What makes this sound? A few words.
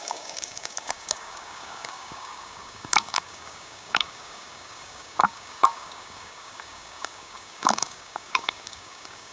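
clicks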